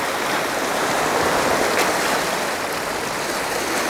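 Small waves from a calm sea lapping and washing over shoreline rocks, a steady wash that swells slightly in the middle. A faint click sounds about two seconds in.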